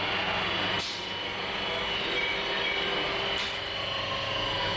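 Twin-spindle CNC vertical turning lathe running: a steady mechanical hum and hiss with a constant high whine, broken twice by a short sharp click.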